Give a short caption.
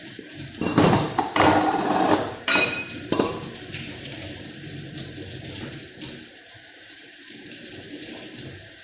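Kitchen tap running steadily into a sink as ice is rinsed off frozen fish fillets.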